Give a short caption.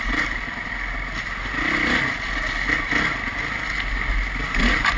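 Vehicle engine running on the move over a snowy road, its note rising and falling with the throttle over steady road and wind noise.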